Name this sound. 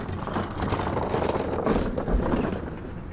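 hand cart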